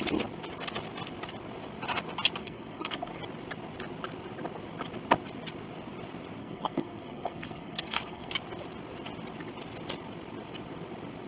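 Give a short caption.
Scattered clicks and knocks of steel bar clamps and C-clamps being set and tightened against a grand piano's wooden rim for gluing.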